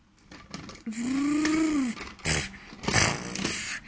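A child's voice imitating a vehicle engine, one hummed "vroom" about a second long that rises and then falls in pitch, as a toy Lego garbage truck is pushed along. Two short scraping noises follow near the end.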